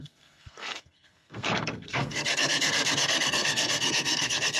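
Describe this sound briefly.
The edge of a freshly cut pane of tinted window glass being rubbed smooth by hand with an abrasive.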